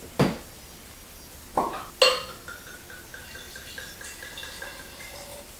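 Glassware clinking: a sharp knock about half a second in, then two more close together about two seconds in. The last leaves a clear ringing tone that fades away over about three seconds.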